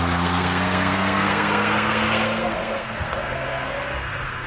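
A car engine passes close by at speed, its pitch climbing as it accelerates. About three seconds in it drops away and fades as the car pulls off.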